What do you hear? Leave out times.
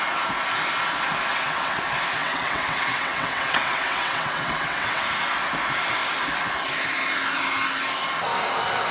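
Handheld electric heat gun blowing steadily without a break. It is heating thick paint-protection film to shrink and form it onto a curved windshield.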